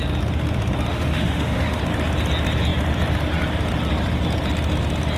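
Boeing Stearman biplane's radial engine running at taxi power as it taxis, a steady low rumble with a constant drone.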